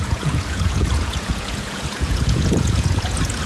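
Pool water running and trickling steadily, with a low rumble underneath.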